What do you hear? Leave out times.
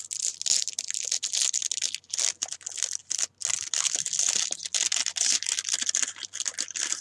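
Cellophane wrap being torn and peeled off a small cardboard box by hand.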